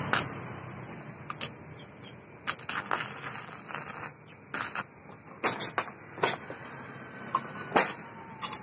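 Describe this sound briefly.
Stick (MMA) arc welding with a small inverter welder.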